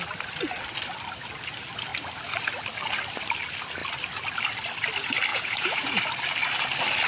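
Water trickling and dripping off a large bamboo-framed lift net as it is hauled up out of the water, with small fish flipping and splashing in the net's bag. The sound grows gradually louder toward the end.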